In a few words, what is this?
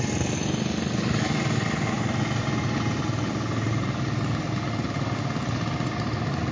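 go-kart engine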